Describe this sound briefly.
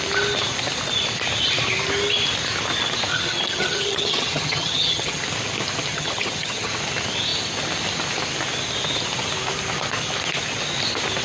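Tropical forest ambience: many small bird chirps higher up.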